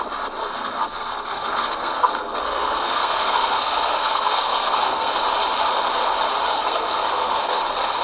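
Steady rushing storm noise of wind and rain during a tornado.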